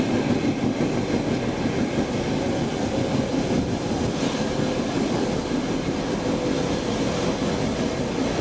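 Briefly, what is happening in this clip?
Saltsjöbanan C10 electric train heard from inside the carriage while running at speed: a steady rumble of wheels on rails with a faint, even whine.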